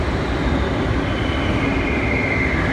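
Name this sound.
cutting machine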